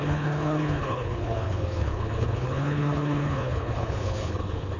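Snowmobile engine running under throttle. Its pitch climbs near the start, then falls and rises again twice as the throttle is eased and reopened.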